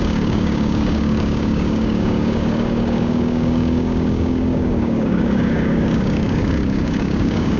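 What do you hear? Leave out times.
Briggs & Stratton LO206 four-stroke single-cylinder kart engine running at race pace, heard onboard.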